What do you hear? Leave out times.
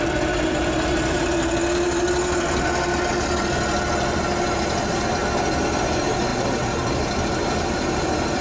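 Engines running: a zero-turn riding mower's engine.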